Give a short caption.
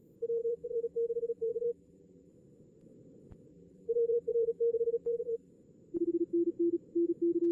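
Morse code (CW) tones from a simulated contest exchange at around 38–45 words per minute. Short keyed groups alternate between two pitches as the two radios take turns.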